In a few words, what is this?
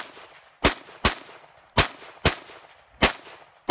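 rifle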